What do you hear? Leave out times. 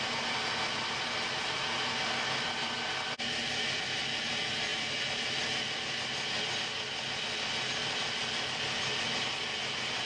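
Colchester Student metal lathe running steadily, its drive giving a constant hum of several tones, while a lathe tool cuts and rubs the edge of a spinning copper ring to round off its sharp edge.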